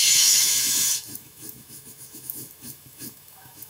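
A long breath out close to the microphone for about the first second, like a sigh; then faint, irregular scratching of a pencil colouring on paper.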